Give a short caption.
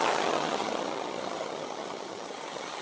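Ocean surf.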